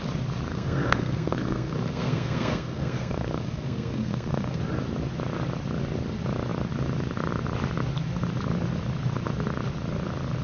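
Cat purring faintly and steadily while being scratched on the head and chin, with a few soft rustles in the first three seconds.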